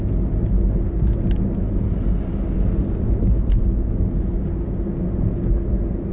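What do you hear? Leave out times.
Car driving at a steady speed, heard from inside: a steady low rumble of tyre and road noise with a faint engine drone. A few brief clicks break through.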